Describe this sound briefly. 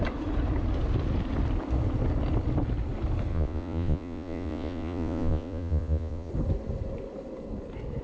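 Wind buffeting the microphone during an e-bike ride, over a steady hum, with scattered small clicks and rattles.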